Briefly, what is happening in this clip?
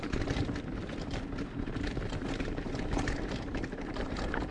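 Mountain bike riding down a dirt trail: continuous tyre and trail noise with many short rattles and knocks from the bike over bumps.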